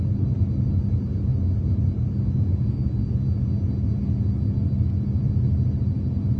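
Steady low rumble of cabin noise in an Embraer ERJ-135 regional jet on approach with flaps extended: its rear-mounted turbofans and the rushing airflow, heard from a window seat, with an even hum running under it.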